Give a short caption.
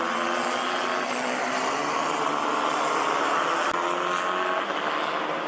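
Several Formula 4 single-seater race car engines running at racing speed and overlapping, their pitch rising slowly as the cars accelerate.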